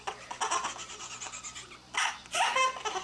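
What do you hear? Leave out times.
A baby laughing in several long fits of quick, repeated belly laughs and giggles.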